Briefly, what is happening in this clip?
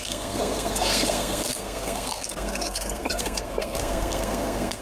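A person biting into and chewing a large sausage, wet squishing mouth sounds broken by irregular small clicks and smacks.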